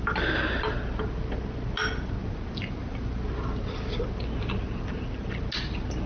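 Eating gumbo with a metal spoon: two sharp clinks of the spoon against the glass bowl, about one and a half seconds in and near the end, with soft sipping and chewing sounds between.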